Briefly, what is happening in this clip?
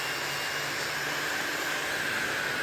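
Angle grinder grinding the steel shaft of a potato grader roller.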